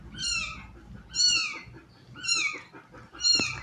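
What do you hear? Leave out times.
Newborn kitten mewing.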